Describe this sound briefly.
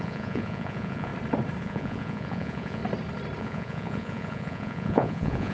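A steady low hum like an idling engine, with a few light knocks of footsteps on wooden stairs.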